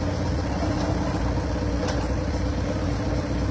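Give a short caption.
An engine running at a steady pitch.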